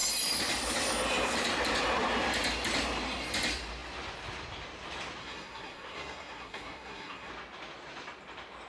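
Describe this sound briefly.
Container wagons of a JR Freight train rolling past: a loud steady rumble with repeated wheel clacks and brief high wheel squeals.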